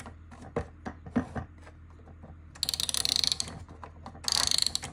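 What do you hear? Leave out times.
Clockwork spring of a 1984 Fisher-Price Sesame Street wind-up toy record player being wound by its side knob: bursts of ratchet clicking with each twist, about six of them with short pauses between.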